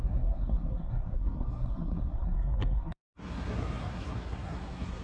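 Steady low rumble of engine and road noise inside a moving vehicle. It cuts out briefly a little over three seconds in, and a steady, brighter rushing noise follows.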